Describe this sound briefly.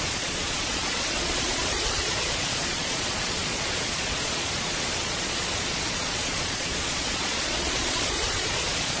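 Analog television static: a steady, even hiss of white noise from a CRT set tuned to no signal.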